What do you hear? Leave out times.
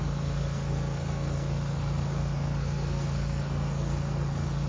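Wood-Mizer LT15 bandsaw mill's engine running steadily under load while its band blade cuts along a pine log.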